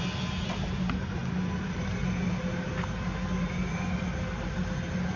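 Steady low rumble of outdoor background noise, with two faint brief high tones, one near the middle and one near the end.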